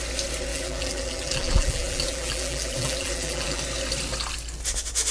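Kitchen faucet running a steady stream onto rice in a fine-mesh strainer, splashing down into a stainless steel sink as the rice is rinsed of its starch. Near the end the steady stream gives way to uneven splashing.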